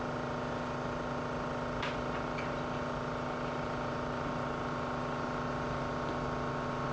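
A 3D-printed impeller vacuum pump, driven by an RS-540 brushed electric motor, running steadily at raised power as a soldering fume extractor: an even whine of several steady tones. A single light click about one and a half seconds in.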